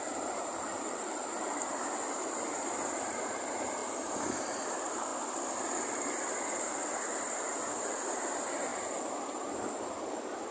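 Steady rush of a river running fast over rock ledges in white-water rapids.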